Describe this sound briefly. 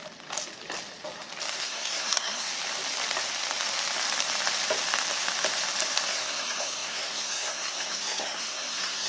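Shrimp and okra sizzling in oil in a nonstick frying pan while chopsticks stir them, tapping against the pan.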